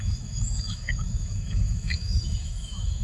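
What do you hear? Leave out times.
Steady high insect trilling over a constant low rumble, with a few faint short clicks scattered through.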